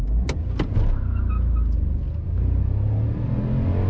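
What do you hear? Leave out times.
Ford Ka's 1.0-litre three-cylinder, 12-valve engine accelerating hard from a standstill, heard from inside the cabin, its pitch climbing steadily as the revs rise toward about 6,000 rpm.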